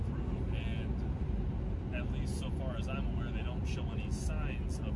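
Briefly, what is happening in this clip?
Steady, loud engine and road noise inside a moving semi-truck's cab, with a man's voice talking over it.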